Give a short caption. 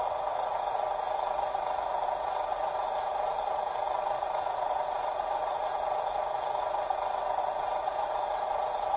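Recorded function sounds from the ESU sound decoder in a Liliput H0 model of the DB BR 704 tower railcar, heard through the model's small loudspeaker.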